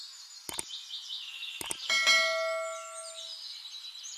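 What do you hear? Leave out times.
Birds chirping and trilling in high-pitched calls.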